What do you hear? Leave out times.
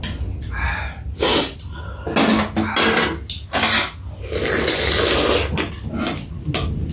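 Spoons and chopsticks clicking and scraping against ceramic bowls and a stainless-steel dish during a meal, with scattered chewing and slurping noises of soup being eaten.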